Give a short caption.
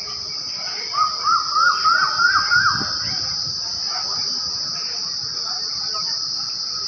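Steady high-pitched drone of insects such as crickets or cicadas.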